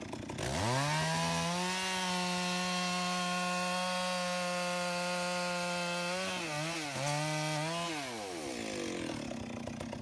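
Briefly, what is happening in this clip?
STIHL two-stroke chainsaw idling.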